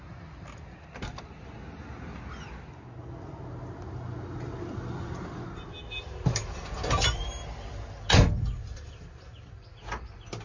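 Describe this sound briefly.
Clicks and knocks from the cab door of a JCB 3DX backhoe loader as it is unlocked with a key and opened, and the key is put into the ignition.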